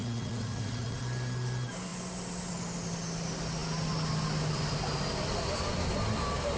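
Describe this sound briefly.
Race truck's turbo-diesel engine heard from inside the cab at racing speed: its pitch climbs and steps down through gear changes.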